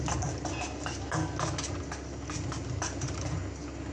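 Spoon beating eggs with chopped tomato, onion and green chilli in a stainless-steel bowl: quick clicks and scrapes of metal against the bowl, fastest near the start and thinning out later.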